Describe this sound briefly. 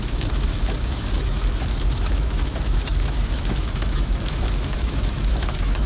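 Heavy rain on a car's roof and windshield, heard from inside the cabin, over the steady low rumble of the car driving on a wet road.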